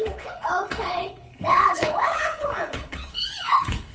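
Children's wordless, high-pitched calls that rise and fall in pitch as they imitate an animal, with a few sharp claps or knocks among them.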